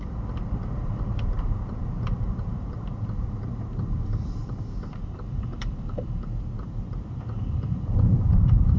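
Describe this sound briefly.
Car driving on a wet road, heard from inside the cabin: a steady low rumble of tyres and engine, with a few faint scattered clicks.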